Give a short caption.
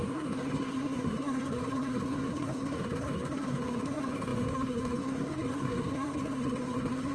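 Common rail injector test bench running an injector test at 160 MPa rail pressure: the motor-driven high-pressure pump and the firing injector make a loud, steady mechanical hum with a continuous hiss.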